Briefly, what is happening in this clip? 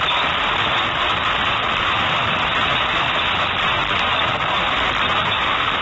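Radio-controlled off-road car driving across a lawn with the camera riding on it.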